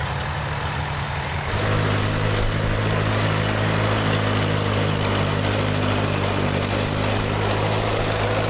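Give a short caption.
Vintage Massey Ferguson tractor engine running steadily under load while ploughing.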